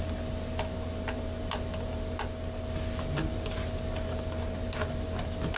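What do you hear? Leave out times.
Small Phillips screwdriver working the tiny screws of a MacBook's L-shaped bracket in the battery bay: scattered light clicks and ticks of metal on the screws and the plastic case, over a steady low hum.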